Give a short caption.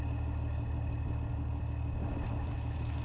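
Heavy diesel engine running steadily.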